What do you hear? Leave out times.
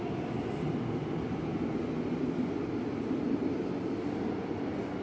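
Madrid Metro electric train pulling out of an underground station.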